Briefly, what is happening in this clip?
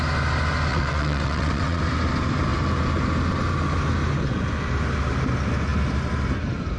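Cat D6H Series II bulldozer's six-cylinder diesel engine running steadily while the dozer pushes dirt.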